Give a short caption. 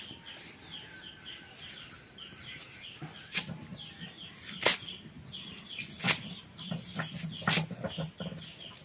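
Hens clucking in the background, with about half a dozen sharp clicks and taps from food preparation with a knife and metal dishes.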